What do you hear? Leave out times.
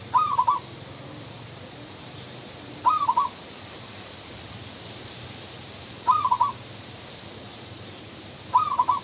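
Zebra dove cooing.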